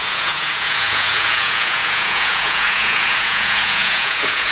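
Masala-coated chicken pieces and onion frying in oil in a pan, giving a steady sizzling hiss as they are sautéed.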